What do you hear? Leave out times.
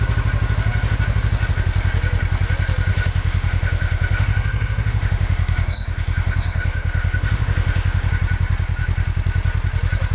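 Polaris side-by-side UTV engine running at low speed as the machine creeps down a steep dirt trail, a steady low pulse throughout.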